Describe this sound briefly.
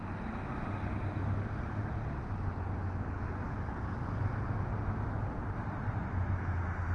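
Cummins ISC diesel engine of a 2002 Blue Bird CS city bus running.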